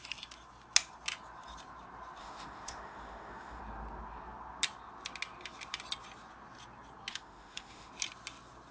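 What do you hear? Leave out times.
Small sharp clicks and taps of a diecast metal Ford GT model car being handled in cotton-gloved hands, its doors snapping open and shut. The clicks come irregularly.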